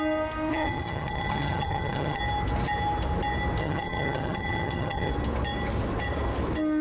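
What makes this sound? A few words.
train horn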